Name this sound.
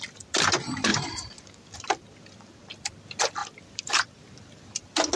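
water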